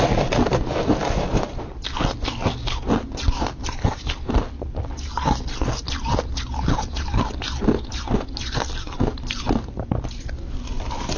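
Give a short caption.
Ice being bitten and chewed right at the microphone.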